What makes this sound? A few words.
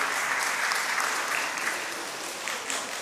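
applause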